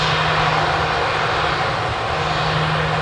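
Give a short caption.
Airbus A340-300's four CFM56 jet engines during the landing rollout, spoilers raised: a continuous jet roar over a steady low hum.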